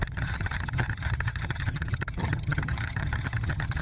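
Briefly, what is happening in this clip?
Mountain bike riding fast down a dirt trail: wind buffeting the bike-mounted action camera's microphone in a heavy, steady rumble, with the tyres rolling over the dirt. The sound drops out briefly a few times.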